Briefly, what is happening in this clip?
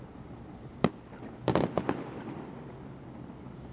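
Aerial firework shells bursting overhead.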